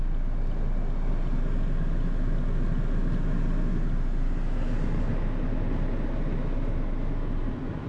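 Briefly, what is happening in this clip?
Steady running noise inside the cabin of a 2020 Chevrolet Malibu, with its 1.5-litre turbocharged four-cylinder idling and the climate-control fan blowing.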